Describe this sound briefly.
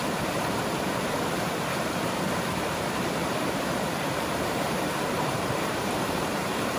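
A shallow river rushing fast over rapids, its white water making a steady, even rushing sound.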